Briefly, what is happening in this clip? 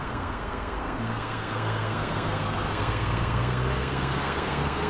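City street traffic: car engines running and accelerating past.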